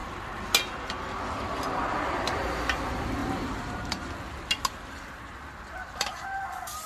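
Utensil clinking against a stainless steel cooking pot as fish are turned in a coconut rundown: about eight short, sharp knocks spread irregularly over a steady low hiss.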